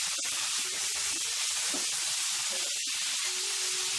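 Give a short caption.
Anchovies and coconut-spice masala sizzling in a nonstick kadai, a steady hiss, while a wooden spatula stirs and scrapes through them with scattered light knocks.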